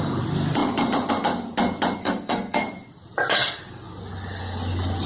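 Metal cooking utensil knocking against a pan about a dozen times in quick succession, roughly five taps a second, then one louder clank.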